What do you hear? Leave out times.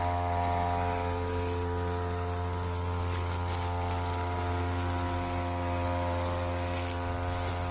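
52 cc two-stroke backpack brush cutter running steadily at a constant speed while trimming grass and weeds.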